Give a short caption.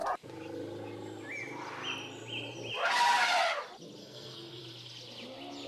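A series of animal calls one after another: first a quick run of short, high whimpers from a puppy.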